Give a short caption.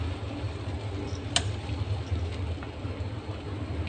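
Water boiling steadily in an electric cooker pot as a low, even rumble, with scattered sharp clinks of a metal wire skimmer against the pot and a ceramic plate while the boiled prawn fish-cake rolls are scooped out.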